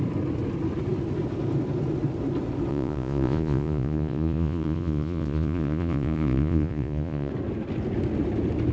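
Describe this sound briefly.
AVW tunnel car wash equipment spraying water and foam onto a car, heard muffled from inside the cabin as a steady, heavy low noise.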